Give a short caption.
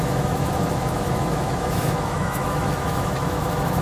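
Steady low machine hum.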